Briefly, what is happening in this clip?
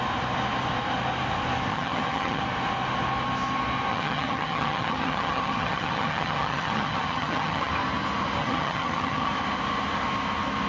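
Cabin of a JR East E217-series electric motor car running at speed: a steady rumble of wheels on rail, with a faint steady whine from the traction motors and gears under the floor.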